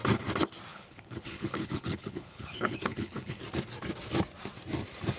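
A large kitchen knife slicing the rind off a whole pineapple in quick repeated strokes, each a short rasping scrape through the tough, spiky skin.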